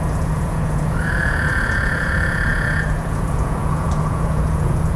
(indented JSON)
{
  "title": "Urban toads chat, Heights, Houston, Texas",
  "date": "2012-07-04 03:05:00",
  "description": "Two toads chatting about a block away from each other. Train, storm drain, insects, roaches, cars, urban night sounds.\nChurch Audio CA-14 omnis with binaural headset > Tascam DR100 MK-2",
  "latitude": "29.80",
  "longitude": "-95.38",
  "altitude": "23",
  "timezone": "America/Chicago"
}